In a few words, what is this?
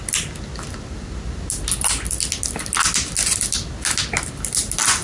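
booster pack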